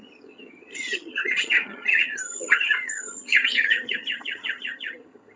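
Gray catbird singing: starting about half a second in, a jumbled phrase of varied, changing notes, ending in a quick run of about nine repeated notes.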